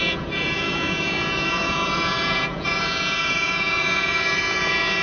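Air horn of an approaching WDM-series ALCo diesel locomotive sounding long and steady, dropping out briefly about half a second in and again about two and a half seconds in, over a low rumble.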